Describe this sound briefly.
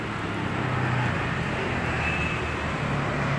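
Road traffic: motor vehicles, cars and motorbikes among them, passing one after another, each engine swelling and fading.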